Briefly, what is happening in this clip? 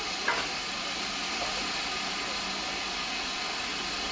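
GWR Manor-class 4-6-0 steam locomotive 7802 standing at the platform, hissing steadily with escaping steam.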